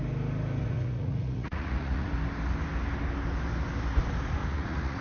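Road traffic noise from vehicles passing on a highway, a steady rumble and hiss. It starts abruptly about two seconds in, cutting off a few steady low humming tones.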